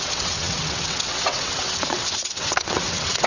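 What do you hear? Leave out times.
Bubble wrap and packaging crinkling and crackling as they are handled in a cardboard box, a run of sharp irregular clicks, over a steady hiss of rain.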